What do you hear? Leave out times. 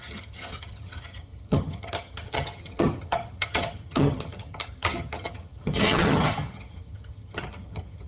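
Scattered clanks and knocks of hand tools and wood blocks being handled and set in place against a Jeep's front axle.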